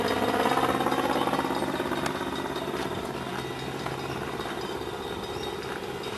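Steam locomotive Wa 165 running with its train, its mechanical running sound fading gradually throughout.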